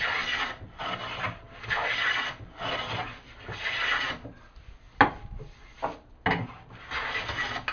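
A long hand bench plane is pushed along the edge of a hardwood board clamped in a vise, jointing the edge. There are five shaving strokes, each under a second long. A pause in the middle is broken by a couple of sharp knocks.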